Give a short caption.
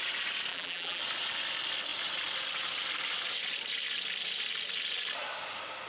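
Food sizzling hard in a wok, a steady loud hiss.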